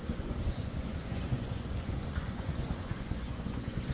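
Wind buffeting a phone's microphone outdoors: a low, unsteady rumble with no clear tone or rhythm.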